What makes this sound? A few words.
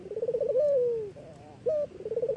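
dove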